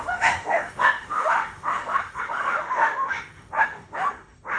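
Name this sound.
dog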